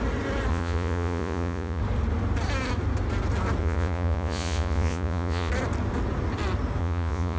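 A colony of honeybees buzzing over the open frames of a hive: a steady hum, with the wavering buzz of single bees flying close now and then.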